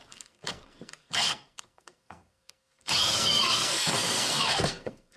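Makita brushless hammer drill in drill mode on speed 2, boring a 3/4-inch bit into a pressure-treated 4x4. The motor whine sags in pitch and stops just after the start, a few short trigger blips follow, then about three seconds in it runs under load for some two seconds, its pitch dipping before it winds down.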